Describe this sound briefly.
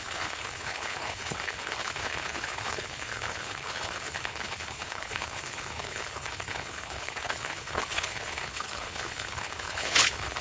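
Steady rain pattering on the pond and the bankside vegetation.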